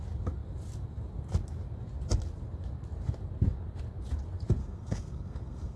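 A series of light knocks and clicks, irregular and about one a second, the sharpest about three and a half seconds in, over a low steady rumble.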